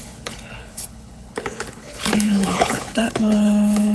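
Soft paper handling with a few light clicks, then about two seconds in a woman's voice sounding wordless held notes, the second one long and steady, much louder than the paper.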